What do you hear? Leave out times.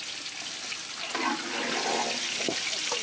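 Hands tossing and pressing marinated chicken pieces in a bowl of dry flour coating: a rustling, scraping sound with several sharp clicks against the bowl.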